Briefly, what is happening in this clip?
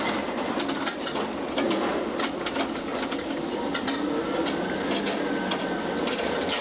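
Ship-to-shore container crane's hoist and trolley machinery running as a container is lifted from a ship's hold and carried out over the dock, heard from the operator's cab: a steady clatter and rattle, with a high whine that comes and goes a few times.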